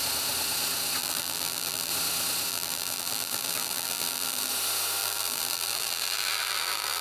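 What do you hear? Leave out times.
Milling machine running steadily as its gear cutter cuts teeth into a steel gear blank.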